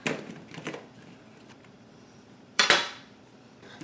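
Squash and zucchini spears set down on a parchment-lined metal baking sheet: two soft knocks in the first second, then a louder, sharper knock a little before the three-second mark.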